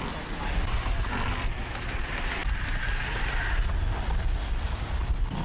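Loud, unsteady low rumble of outdoor noise, with indistinct voices now and then.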